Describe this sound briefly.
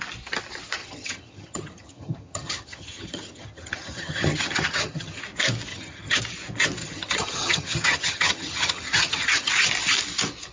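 Scissors snipping through a sheet of wrapping paper, a run of short cuts with the paper rustling.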